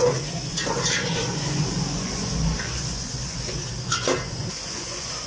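Metal spoon stirring and scraping chopped carrots and peas in an aluminium pot, with a few sharp clinks against the pot and a light sizzle of frying. A low hum underneath stops about five seconds in.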